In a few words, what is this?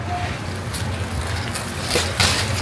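plant picking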